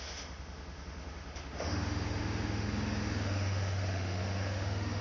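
A 1990 four-wheeler's engine running just after starting, with steady engine firing. About two seconds in it picks up and grows louder, then holds steady.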